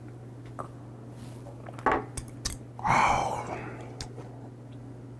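A small glass set down with a sharp clink, followed by a long breathy exhale after a shot of soju that fades over about a second, over a low steady hum.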